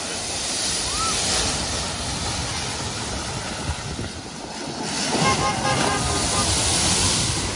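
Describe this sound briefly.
Cars driving through a flooded ford: the water is pushed aside and thrown up in splashes and spray.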